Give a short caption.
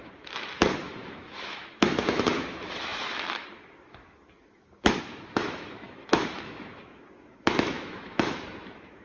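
Fireworks display.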